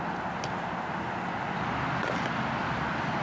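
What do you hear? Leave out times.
Steady outdoor background noise with about a dozen sharp knocks scattered irregularly throughout, the pops of a softball being batted and smacking into a fielder's glove.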